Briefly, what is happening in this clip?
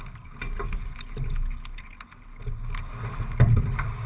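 Single racing scull under way at a steady low rate of about 17–18 strokes a minute.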